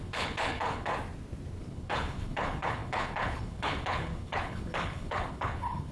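Chalk writing on a chalkboard: a quick, uneven run of sharp taps as the chalk strikes the board. There is a cluster of about four in the first second, a short pause, then a steadier series of about a dozen taps.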